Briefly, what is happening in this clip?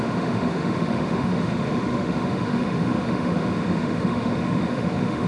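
Kitfort KT-656 glass electric kettle coming to the boil: a steady noise of water bubbling and churning inside as it heats to 100 degrees.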